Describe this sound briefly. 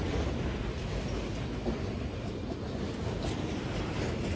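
Freight train cars rolling past at close range: steady noise of steel wheels on the rails, with repeated wheel clacks.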